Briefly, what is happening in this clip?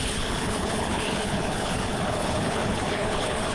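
Small jet turbine engine of a CARF Models Rebel Max RC jet running through landing and rollout.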